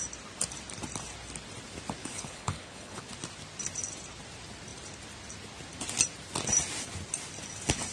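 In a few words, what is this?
cat playing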